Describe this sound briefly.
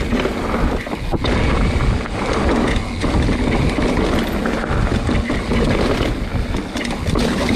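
Mountain bike rolling over a dirt trail: tyres crunching over dirt, rocks and dry leaves.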